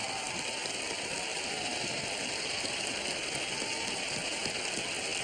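Studio audience applauding, a steady wash of clapping.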